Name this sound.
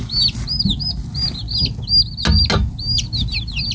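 chicks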